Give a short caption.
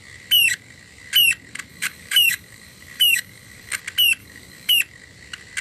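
Small DC vibration motor from a game controller running bare on a 9 V battery.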